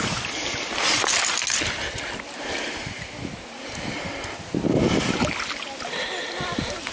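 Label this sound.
landing net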